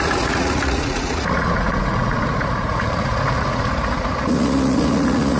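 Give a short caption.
Homemade logging truck's open-mounted engine running steadily as the loaded truck crawls through mud and up a rough slope.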